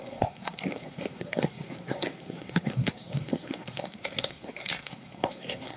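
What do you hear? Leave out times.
Close-miked chewing and crunching of shortbread biscuits with chocolate cream spread, full of sharp crackling mouth clicks.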